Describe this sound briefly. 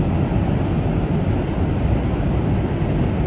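Freight train rolling across a railroad bridge, heard as a steady low rumble.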